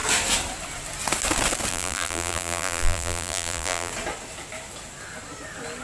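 A flock of domestic pigeons: a noisy flurry of flapping wings about one and a half seconds in, then faint cooing.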